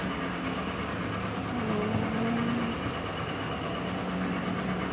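A steady low mechanical hum runs throughout, with a faint held tone for about a second near the middle.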